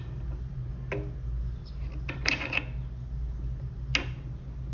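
A handful of short, sharp plastic clicks and knocks as a plastic steering-wheel hub is handled and fitted onto a riding mower's splined steering shaft, over a steady low hum.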